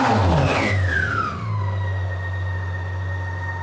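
BMW K1600 GTL's inline-six engine, warm, revved with a quick throttle blip at the start, the revs falling back within about two seconds to a steady idle. It runs evenly and correctly after the faulty cylinder-2 ignition coil and all the spark plugs were replaced, curing a misfire on that cylinder.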